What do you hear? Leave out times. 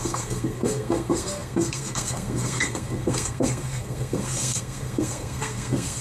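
Felt-tip marker writing on a white board: short, irregular scratchy strokes as letters and numbers are drawn, over a faint steady low hum.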